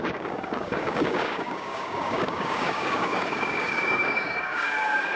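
Expedition Everest roller coaster train running fast along its track, its wheels rumbling and rattling. A high, steady squeal joins in about two and a half seconds in.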